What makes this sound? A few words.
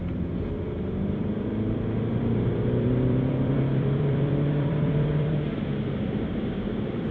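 car engine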